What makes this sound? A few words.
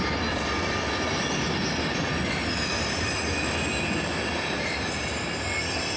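train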